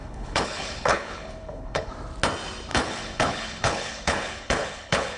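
Hammer blows on a steel socket set against a universal-joint bearing cup: about a dozen strikes, roughly two a second, each with a short metallic ring. The blows drive the cup out through the yoke of a 2006 Chevrolet Silverado Duramax rear driveshaft to remove a failed U-joint with destroyed, rusted bearings.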